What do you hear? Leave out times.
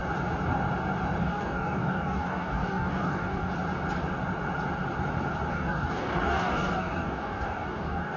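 Melbourne tram in motion, heard from inside the passenger saloon.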